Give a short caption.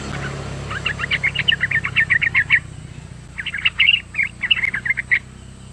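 Young yellow-vented bulbul singing.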